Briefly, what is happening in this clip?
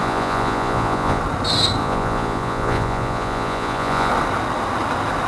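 Loud, steady road and engine noise inside a Škoda Rapid 1.6 MPI's cabin as it drives down a winding hill road.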